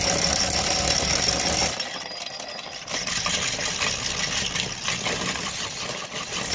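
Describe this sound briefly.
Motor-driven cast-metal meat grinder running and grinding soft food, a steady mechanical running noise with a high whine over a low hum.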